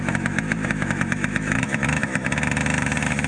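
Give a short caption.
Small single-cylinder engine running steadily after a cold start.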